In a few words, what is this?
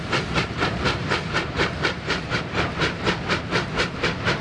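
steam locomotive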